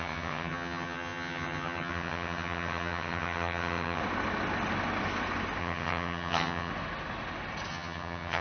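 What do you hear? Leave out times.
Heavy fire-service trucks running with steady diesel engine noise.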